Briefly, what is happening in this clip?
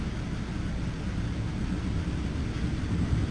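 Steady low rumble of wheels and running gear heard inside an NJ Transit MultiLevel passenger car moving at speed.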